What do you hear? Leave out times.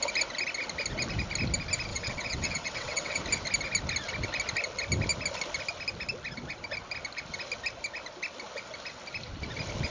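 Birds calling in a dense, rapid, continuous chatter.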